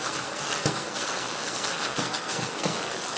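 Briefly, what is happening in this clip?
Gloved hand gently mixing minced pork gyoza filling in a wooden bowl: soft, irregular squishing pats of the wet meat mixture.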